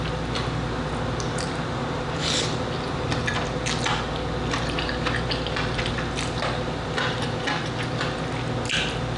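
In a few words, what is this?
chopsticks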